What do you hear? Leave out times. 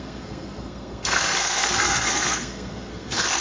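Pneumatic impact wrench driving a long extension into a diesel engine, hammering in bursts: a brief blip.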